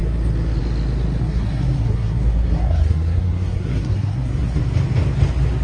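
Heavy truck's diesel engine running, a steady low drone that shifts slightly about halfway through.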